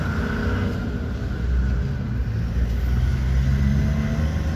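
Engine and road noise of a moving road vehicle, heard from inside its cabin: a steady low hum that gets a little louder about two seconds in.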